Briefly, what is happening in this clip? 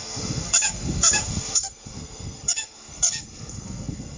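Rubber squeaky dog toy squeaked over and over as a small dog bites and chews it.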